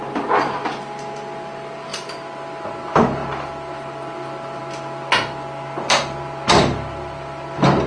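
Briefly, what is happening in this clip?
A series of irregular knocks and clunks, about eight in all, some with a short ringing tail, over a steady hum.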